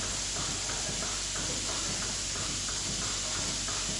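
Goat milking machine running in the parlour: a steady vacuum hiss and low hum, with a stream of irregular clicks several times a second.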